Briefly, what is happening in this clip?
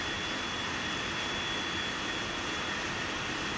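Ship's engines running steadily, heard aboard: a loud, even drone with a thin high whine held over it.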